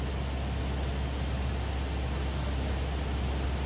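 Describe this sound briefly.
Cessna 172 engine and propeller droning steadily inside the cabin, with a rush of air noise.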